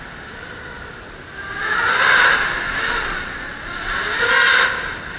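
250-size quadcopter drone flying, its motors and propellers whining and gliding up and down in pitch, swelling loudest twice, about two seconds in and just before four and a half seconds in.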